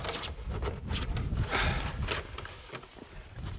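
A clear corrugated Tuftex PolyCarb polycarbonate panel crackling and rustling as it is twisted by hand, with the loudest crackle about one and a half seconds in.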